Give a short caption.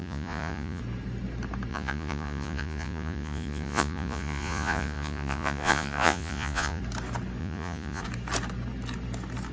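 A diecast toy's clear plastic blister pack being pried off its card and handled.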